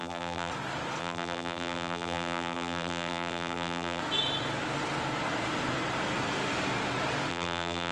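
Petrol generator engine running steadily with no load, an even mechanical hum. Its output reads only about 170 volts, which the mechanic puts down to a weakened AVR. Two faint short high beeps, about four and a half seconds in and near the end.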